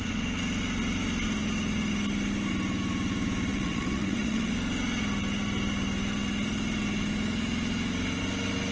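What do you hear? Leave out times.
ATV engine running at low speed, a steady drone whose pitch rises and dips slightly as the vehicle drives along a grassy trail.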